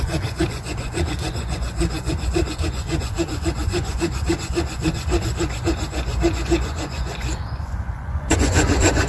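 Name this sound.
hand saw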